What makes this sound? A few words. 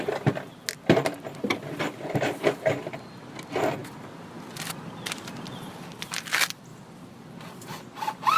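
power drill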